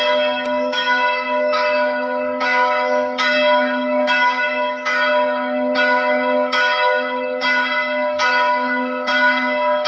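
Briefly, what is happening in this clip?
Church bells of St. Vitus Cathedral swung by hand on ropes.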